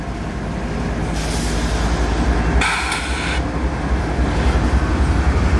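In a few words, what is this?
freight train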